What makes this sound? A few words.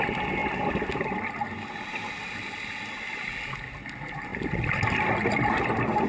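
scuba bubbles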